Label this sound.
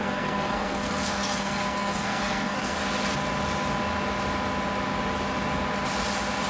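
spray can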